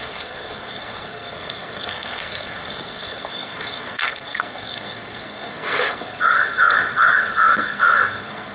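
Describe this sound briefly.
Small stones clicking and clacking on a pebble beach and plopping into shallow lake water as a small child picks them up and tosses them.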